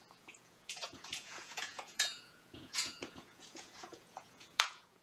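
Young kittens moving about close to the microphone: irregular small clicks, taps and rustles, with one sharp tap near the end.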